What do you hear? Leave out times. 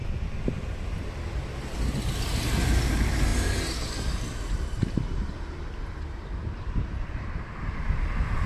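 Road traffic on a city street, vehicles passing one after another in swells over a low rumble.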